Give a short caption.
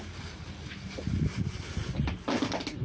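Plastic bag crinkling and rustling in short irregular bursts as it is handled, with soft low handling bumps.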